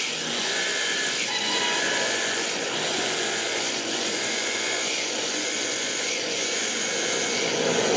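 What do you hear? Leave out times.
Electric jigsaw running and cutting a curve through a hardwood board.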